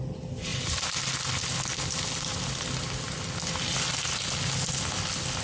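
Breadcrumb-coated potato and pea tikkis sizzling and crackling as they are lowered into hot oil in a kadhai to shallow-fry. The sizzle starts suddenly about half a second in and swells again around three and a half seconds in as the second patty goes in.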